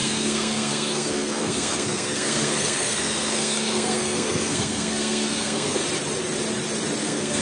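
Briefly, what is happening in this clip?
Self-service car wash high-pressure wand spraying a car's body, a loud, steady hiss of spray with a steady low hum beneath it.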